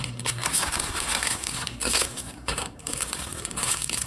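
Clear plastic packaging and vinyl envelope sleeves crinkling softly as they are handled and unwrapped, with scattered small crackles.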